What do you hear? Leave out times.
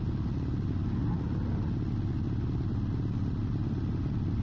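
Fiat 72-93 tractor's diesel engine idling, a steady low rumble.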